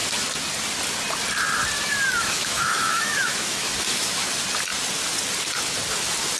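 A bird calls twice, about one and a half seconds in and again around three seconds, each short call bending in pitch at its end. Under it runs a steady outdoor hiss with a few faint clicks.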